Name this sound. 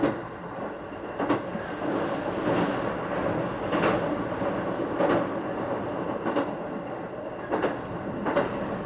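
train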